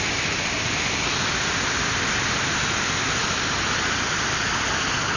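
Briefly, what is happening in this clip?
Steady rush of moving river water, an even hiss with no break.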